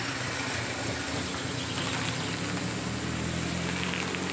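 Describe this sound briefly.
Cars rolling slowly past at close range.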